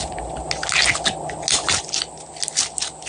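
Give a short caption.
Hands squeezing and kneading glossy slime, giving irregular short clicks and pops.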